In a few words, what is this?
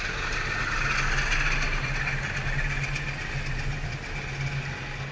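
car engine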